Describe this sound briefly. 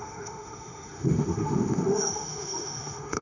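Scuba diver's regulator breathing heard underwater.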